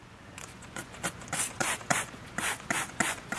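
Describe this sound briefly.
Hand trigger spray bottle squirting Tomatotone fruit-setting hormone onto tomato plants.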